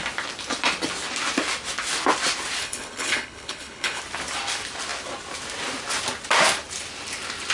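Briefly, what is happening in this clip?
MRE plastic and foil ration pouches crinkling and rustling as they are handled and opened.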